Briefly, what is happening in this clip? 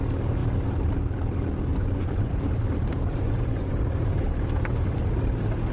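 A small boat's outboard motor running steadily at low speed.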